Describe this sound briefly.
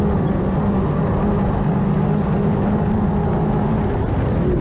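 Off-road racing buggy's engine heard from inside the car at sustained speed on a dirt track, with constant rumble from the tyres and chassis.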